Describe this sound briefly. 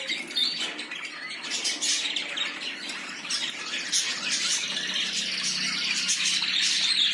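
A caged group of cockatiels and budgerigars chirping and squawking in a dense, overlapping chatter.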